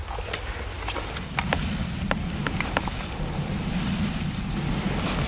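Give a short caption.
Footsteps and rustling in tall dry grass as a sika deer carcass is dragged by its antlers and handled, with scattered light crackles and knocks.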